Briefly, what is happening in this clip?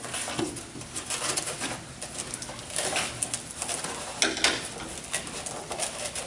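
Irregular crinkling, rustling and light tapping as hands work on the taped blade reel of a homemade push lawn mower, repairing it after a wheel came off.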